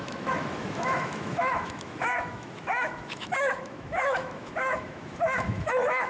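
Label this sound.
dog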